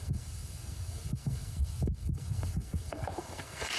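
Close-miked chewing of a snack: about ten soft, irregular crunches and mouth clicks over a steady low hum.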